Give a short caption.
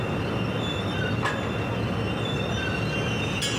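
Drilling rig floor machinery running steadily with a dense, loud rumble while drill pipe is run into the hole.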